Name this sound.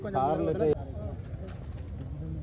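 crowd voices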